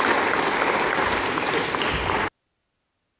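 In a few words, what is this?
applause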